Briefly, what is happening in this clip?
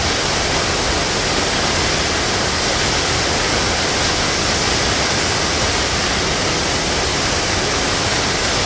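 Waterfall pouring into its plunge pool.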